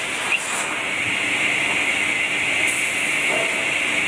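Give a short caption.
Automated lumber saw line running steadily.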